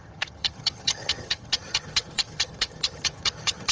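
A flint blade struck repeatedly against an iron pyrites nodule to throw sparks: a fast, even run of sharp clicks, about four to five a second, starting about half a second in.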